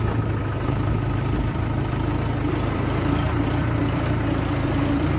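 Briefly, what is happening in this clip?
Mahindra 575 tractor's four-cylinder diesel engine running as the tractor is driven.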